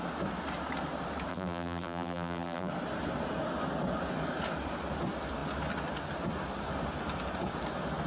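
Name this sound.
car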